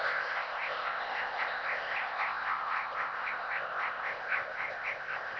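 Model trains running on the layout's track: a steady rattling run of wheels and motors, with a quick, even clicking of wheels over the rail joints.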